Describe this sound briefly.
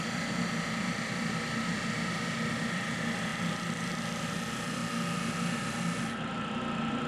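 A 100-year-old Syracuse Sander Co. D-2 15-inch disc sander, with a half-horsepower motor, running with a steady hum and a steady high tone.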